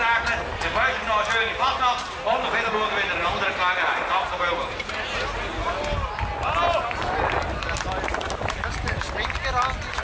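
Men talking in Swiss German outdoors, over a steady low rumble and background crowd.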